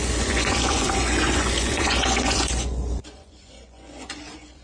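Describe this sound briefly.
Granulated sugar poured in a steady stream into a stainless steel pot of boiling violet tea and pectin, a continuous hissing rush over the boiling liquid.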